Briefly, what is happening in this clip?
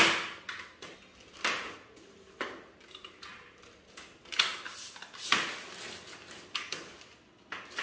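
Tripod legs and their fittings being handled and adjusted.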